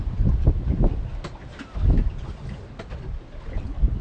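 Wind buffeting the microphone on an open boat at sea, a low rumble that swells and eases, with a few faint clicks.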